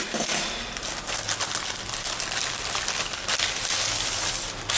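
Plastic courier mailer bag crinkling and rustling as hands work it open and draw a cardboard box out of it, with a sharp crackle about half a second in.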